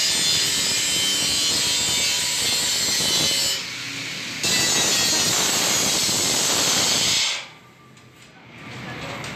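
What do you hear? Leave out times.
An angle grinder grinding the edge of a steel plate.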